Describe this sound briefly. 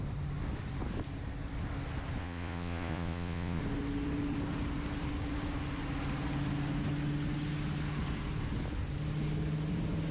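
Dodge Challenger R/T's 5.7-litre HEMI V8 running at steady cruising revs, its note shifting a little in pitch as the throttle changes. Under it is a constant hiss of tyres on a wet road, with wind noise on the outside-mounted camera's microphone.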